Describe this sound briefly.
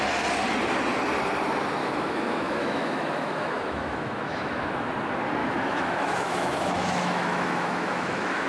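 Road traffic from the street below.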